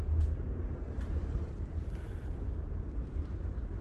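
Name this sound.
rumble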